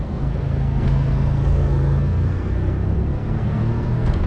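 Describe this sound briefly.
City street noise of traffic and passing vehicles, with a steady low rumble.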